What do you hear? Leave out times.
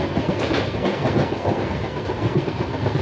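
Passenger train running at speed heard from beside an open coach door: a steady rush of wheels on rail with clickety-clack over rail joints and points, and a few louder passages where the coach crosses points.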